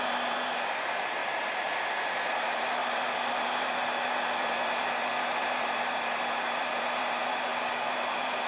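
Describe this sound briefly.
Handheld hair dryer running steadily, blowing hot air onto a motorcycle fuel tank to soften a sticker's glue: a constant rush of air with a low motor hum and a thin whine.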